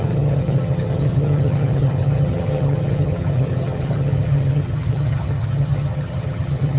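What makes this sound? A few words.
electrical hum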